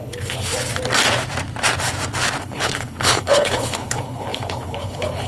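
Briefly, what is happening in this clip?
Clear plastic bag of soft plastic fishing lures being handled, crinkling and rustling in a run of irregular crackles.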